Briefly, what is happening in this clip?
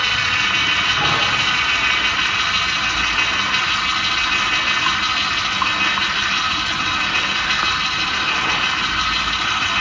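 Vertical slow juicer's geared motor and auger running steadily, crushing carrots and celery fed down the chute: a steady mechanical whine with a few faint clicks.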